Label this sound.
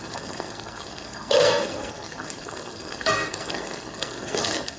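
cooking pot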